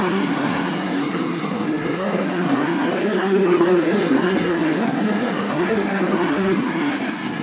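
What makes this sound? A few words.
UTV engine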